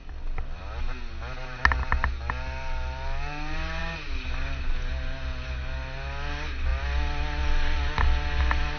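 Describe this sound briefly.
Two-stroke scooter engine revving hard under way.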